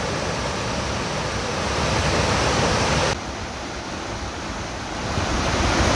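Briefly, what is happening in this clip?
Steady outdoor rushing noise with no distinct events. It changes abruptly in level several times and carries a low rumble through its later part.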